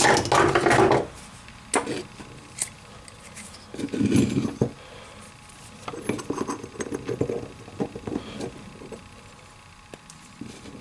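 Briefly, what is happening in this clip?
Small steel rifle-action parts and pins being fitted together by hand on a wooden board: scattered clinks and taps of metal on metal and on wood.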